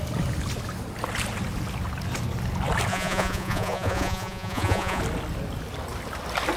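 Wind buffeting the microphone: a steady low rumble with irregular gusty rushes.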